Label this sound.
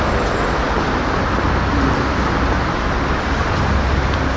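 car engine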